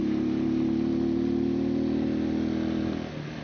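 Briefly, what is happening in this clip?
Rusi Macho 175 motorcycle engine running on the move.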